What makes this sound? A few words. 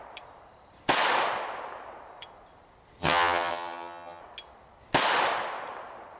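pistol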